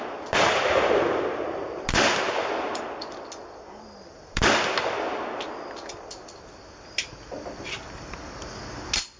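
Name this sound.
pistol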